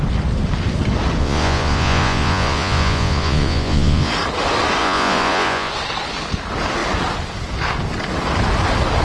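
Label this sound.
skiing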